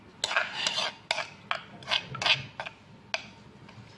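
A metal spoon stirs a thin chili-lime dressing in a mortar, scraping and clinking against the bowl in about eight quick strokes. The strokes die away near the end.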